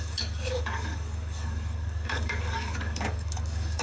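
Steel ladle stirring rice and water in an aluminium pressure cooker, scraping and clinking against the pot now and then, with a louder clink near the end as the ladle is lifted out. A steady low hum runs underneath.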